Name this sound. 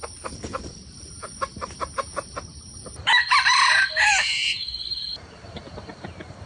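rooster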